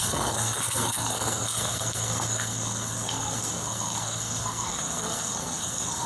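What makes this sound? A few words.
bird wings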